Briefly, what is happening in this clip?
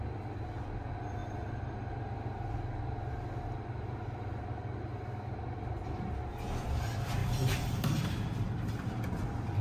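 Hitachi lift car travelling upward: a steady hum and low ride rumble inside the car.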